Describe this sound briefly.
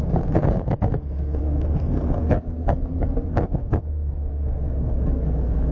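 Riding noise on a Segway Ninebot Max G30LP electric scooter: a low rumble of wheels on pavement, broken by many short knocks and rattles from bumps.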